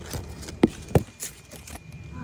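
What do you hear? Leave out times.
Handling noise from a handheld camera moving among guava leaves: scattered clicks and rustles.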